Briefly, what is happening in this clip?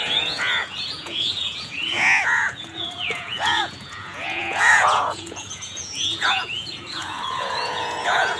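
A feeding flock of house crows cawing.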